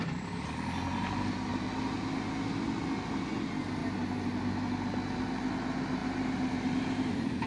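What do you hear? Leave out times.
Backhoe loader's diesel engine running steadily under load while its front bucket scrapes and pushes soil, with a faint high whine and a few light knocks.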